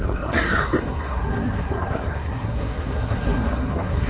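Steady low rumble of a rack-railway steam locomotive and the carriage it is pushing, heard from inside the carriage, with a short burst of noise about half a second in.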